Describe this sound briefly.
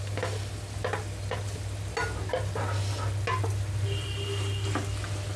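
Diced bottle gourd tumbling from a steel plate into a hot oiled pan of fried onions, with a light sizzle.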